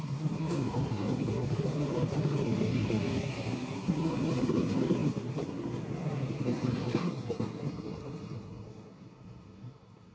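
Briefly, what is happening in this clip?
Short horn blast from an Alstom Coradia Lint diesel multiple unit.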